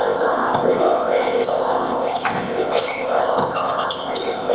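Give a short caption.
A basketball bouncing on a sports-hall floor during play, repeated sharp knocks that echo in the large hall, with players calling out over them.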